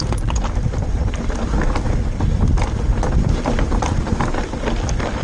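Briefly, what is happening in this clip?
Mountain bike rolling down loose, rocky singletrack: tyres crunching over stones, with an irregular stream of clicks, knocks and rattles from the bike over a steady low rumble.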